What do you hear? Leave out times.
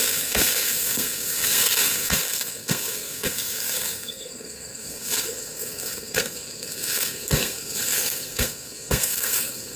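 A hooked hand blade chopping through dry grass and stalks at ground level.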